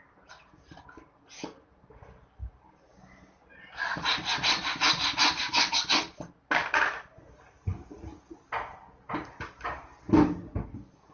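Hand balloon pump worked in a quick run of strokes for about two and a half seconds, each stroke a puff of air, inflating a latex balloon; a few more strokes follow, then light rubbing of the balloon and a single sharp knock near the end.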